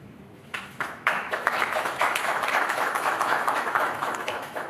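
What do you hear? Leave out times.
Applause.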